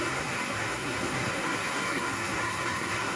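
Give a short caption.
Electric bike motor running steadily under throttle with the bike held still: an even whir with a faint steady whine.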